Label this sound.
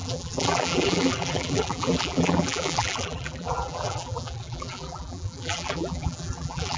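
hot tub water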